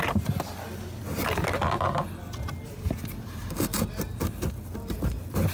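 Light clicks, taps and short scraping sounds of parts being handled during a car cabin air filter change, with the loudest scrapes at the start and about a second in.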